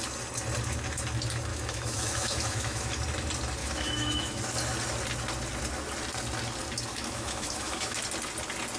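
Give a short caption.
Stuffed bread balls deep-frying in hot oil in a kadai: a steady sizzle with many small crackles.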